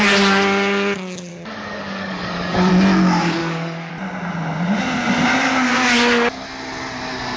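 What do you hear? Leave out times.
Rally cars at full stage speed, their engines revving hard, the pitch climbing and dropping at each gear change and lift-off. The sound swells and falls several times as cars approach and pass one after another.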